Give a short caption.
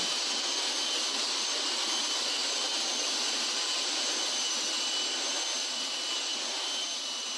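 Cordless drill at 1,800 rpm driving a Dry Magic dry diamond blind-hole bit into hard tile.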